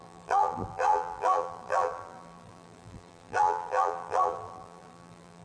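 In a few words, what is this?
dog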